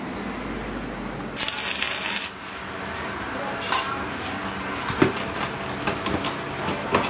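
A short burst of hissing electric arc welding, about one and a half seconds in, as a tack weld is laid on a steel bracket clamped to an angle grinder's gear head. It is followed by a run of sharp metal clinks and knocks as the steel parts are handled.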